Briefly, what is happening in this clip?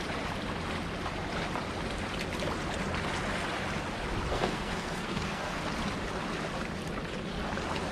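Steady wind buffeting the microphone over small waves lapping at the shore.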